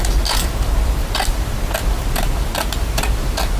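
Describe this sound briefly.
Scissors snipping through mosquito-net mesh along the edge of a screen frame, trimming off the excess.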